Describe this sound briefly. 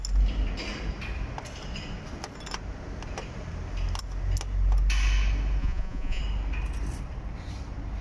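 Used engine bearing shells and spark plugs being handled on a metal bench, clinking and knocking against each other and the bench in many short, irregular strikes. A low rumble comes and goes beneath them.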